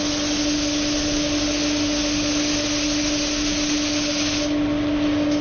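Iwata Eclipse airbrush spraying black paint, a steady hiss of air and paint that cuts off suddenly about three-quarters of the way through. A steady low hum continues underneath.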